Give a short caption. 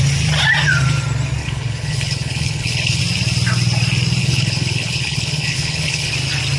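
Short calls from a white ring-necked parakeet.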